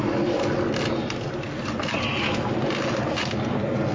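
A steady low mechanical hum, with scattered light clicks and scrapes as a copper refrigerant line is gripped and worked by hand.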